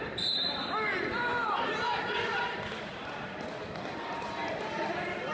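Wrestling shoes squeaking on the mat in a cluster of short squeaks about a second in, as the wrestlers scramble, with voices of coaches and spectators in the gym.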